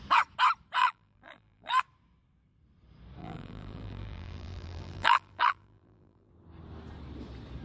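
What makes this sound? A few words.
dog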